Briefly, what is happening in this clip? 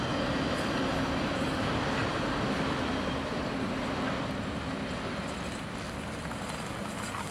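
Freight train's enclosed autorack cars rolling past on the rails.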